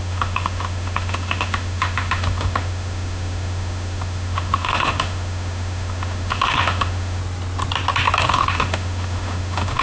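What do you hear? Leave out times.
Typing on a computer keyboard while writing code.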